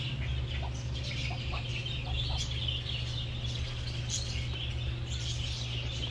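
A background chorus of small birds chirping, with a few faint short lower calls here and there and a steady low hum underneath.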